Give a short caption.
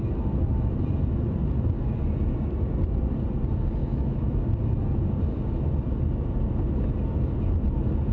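Steady road and engine noise of a moving car, heard inside the cabin through a dash cam's microphone.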